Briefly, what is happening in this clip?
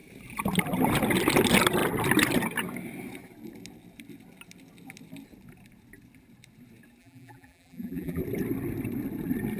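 Scuba diver's exhaled bubbles rushing from the regulator past the underwater microphone.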